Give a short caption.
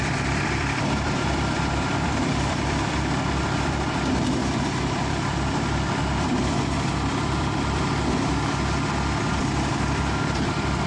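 New Holland 4710 tractor's three-cylinder diesel engine running steadily, driving a Dashmesh paddy thresher.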